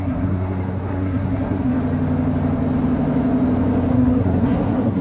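Chevrolet Corvette C8's V8 engine idling steadily with an even low hum.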